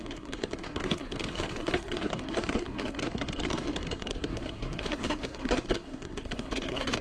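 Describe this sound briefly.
Electric mountain bike riding down a muddy trail, heard from the bike-mounted camera: tyres in the mud and the bike and chain rattling, with a dense run of small knocks and clicks.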